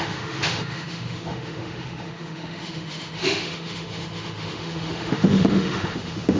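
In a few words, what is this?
pot scrubbing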